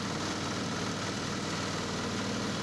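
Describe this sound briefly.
Small single-cylinder horizontal diesel engine running steadily under load, driving a rice-husk hammer mill that is grinding dry husks into fine bran-like powder.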